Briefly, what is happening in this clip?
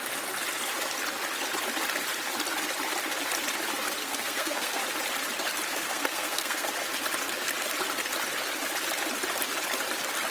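A small stream of water running and trickling steadily over and between rocks into a pool.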